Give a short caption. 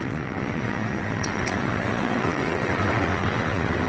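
Metal tool clinks and workshop noise as a motorcycle engine is taken apart.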